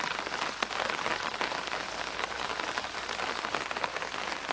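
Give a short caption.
Steady rain falling, a dense patter of many small drops.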